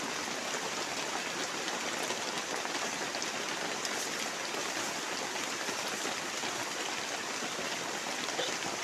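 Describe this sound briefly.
Heavy rain falling steadily on a tarp shelter and the forest around it, a continuous hiss with faint scattered drop ticks.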